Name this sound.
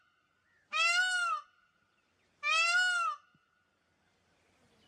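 peacock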